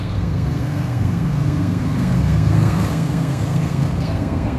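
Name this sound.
vehicle engine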